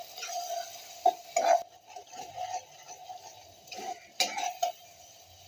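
A metal spoon stirs and scrapes ground onion frying in oil in a steel kadai, knocking against the pan a few times. The onion is being browned to golden.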